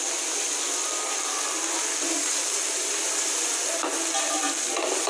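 Sliced onions, mushrooms and meat sizzling in hot oil in a nonstick wok: a steady hiss. From about four seconds in, a few sharp knocks against the pan as the food is stirred.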